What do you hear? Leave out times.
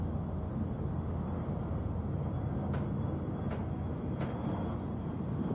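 Steady low rumble of a passing cruise ship's diesel engines.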